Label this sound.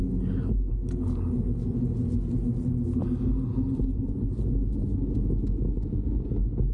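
wind noise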